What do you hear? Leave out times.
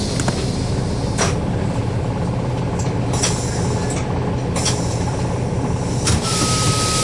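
Interior of a 2011 NABI 416 transit bus with a Cummins ISL9 diesel engine, running with a steady low rumble and scattered rattles and clicks.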